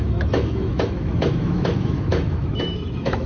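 Sharp metallic clicks, about two a second, from a socket wrench working a nut on the motorcycle's rear frame, over a steady low rumble.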